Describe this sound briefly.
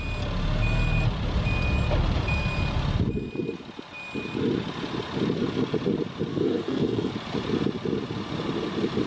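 Caterpillar 3126 six-cylinder diesel in a GMC C7500 bucket truck running.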